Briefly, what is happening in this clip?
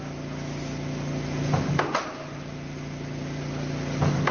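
Mechanical power press stamping coil-fed strip steel in a die.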